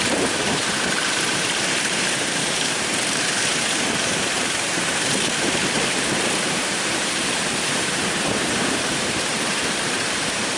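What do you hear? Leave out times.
Heavy surf breaking on the beach in a steady rush, blown by strong wind.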